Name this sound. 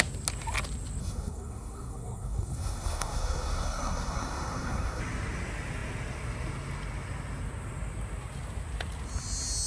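garden sprayer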